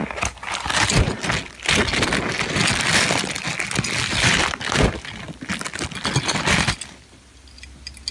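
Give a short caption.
Packaging being torn and crumpled open by hand.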